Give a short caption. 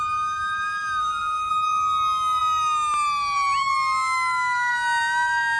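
Emergency-vehicle sirens from a fire ladder truck and an ambulance, several wailing and yelping at once as they approach and pass.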